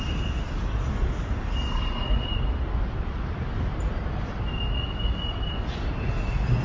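Street traffic ambience: a steady low rumble of vehicles. A thin, high, steady whistling tone about a second long comes back about five times over it.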